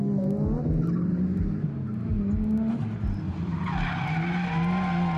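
Drift car's engine held high in the revs, its pitch wavering up and down with the throttle, with the tyres screeching loudly from about three and a half seconds in as the car slides.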